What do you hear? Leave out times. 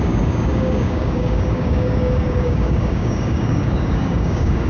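City street traffic: a steady low rumble of vehicles.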